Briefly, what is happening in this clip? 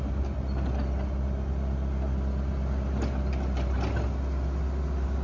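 Caterpillar excavator's diesel engine running steadily under hydraulic load, with scattered sharp metal clanks and knocks from the loose steel track and undercarriage as the machine is worked to refit the thrown track.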